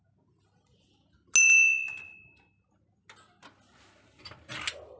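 A hanging brass temple bell struck once, ringing with several high tones that fade over about a second. Then a few light clicks and a short metallic rattle, as a metal-framed glass door is unlatched and opened.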